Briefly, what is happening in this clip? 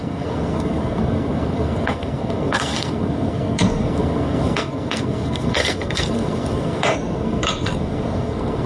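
Metal kitchenware clinking and tapping: an aluminium tray and a stainless steel batter bowl knock together as raw salmon pieces are lifted off the tray and dropped into the batter. The sharp clinks come about a dozen times at irregular intervals.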